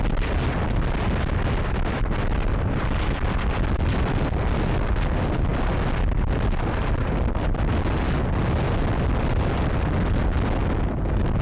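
Hurricane Irene's wind blasting across the microphone: a loud, unbroken rushing with a heavy rumble low down that covers everything else.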